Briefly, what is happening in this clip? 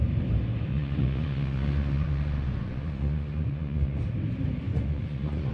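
Tram rolling along its rails: a steady low rumble of wheels and running gear.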